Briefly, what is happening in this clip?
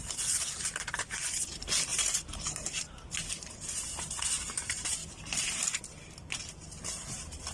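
Crisp paper banknotes being counted by hand: the notes rustle and flick in a long string of short, sharp crackles.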